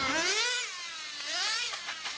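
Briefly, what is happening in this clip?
Several 1/10-scale electric RC on-road cars with brushless motors whining as they lap, the pitch rising on each acceleration and falling off under braking, over and over as the cars pass and overlap.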